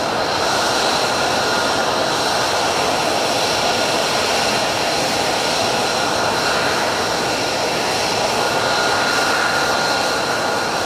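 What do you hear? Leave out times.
F-35's Pratt & Whitney F135 jet engine running on the ground: a steady whine over a dense rushing noise.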